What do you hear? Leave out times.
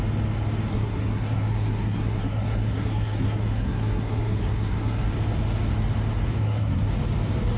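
Car driving at highway speed, heard from inside the cabin: steady road and engine noise.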